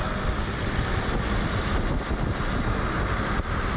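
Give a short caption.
Steady engine, tyre and wind noise heard from inside an open-sided off-road jeep driving along a town street.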